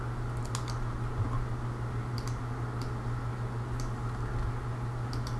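A few scattered, soft clicks of computer keys, some in quick pairs or threes, over a faint steady low hum.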